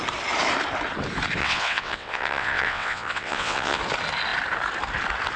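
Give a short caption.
Ice skate blades scraping and carving across outdoor rink ice, a steady rushing hiss that rises and falls, with a few sharp clicks.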